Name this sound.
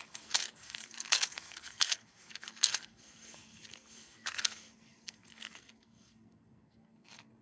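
rustling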